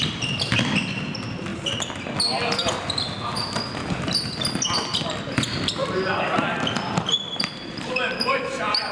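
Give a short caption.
Basketball game on a hardwood gym court: the ball bouncing and knocking throughout, with players' shouts and calls in the big hall.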